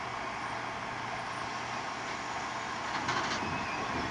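R32 subway train standing in the station, its equipment giving a steady hum with a faint steady whine. About three seconds in the noise grows louder, with a few sharp clicks.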